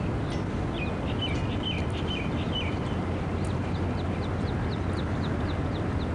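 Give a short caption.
Birds calling over a steady low background rumble.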